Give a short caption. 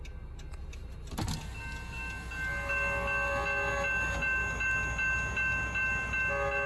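Railroad crossing warning bell ringing steadily, heard from inside a stopped car.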